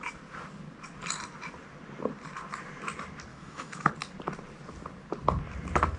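Beagle puppy gnawing a chew bone: faint, irregular crunching and clicking of teeth on the bone, with a few louder crunches about five and a half seconds in.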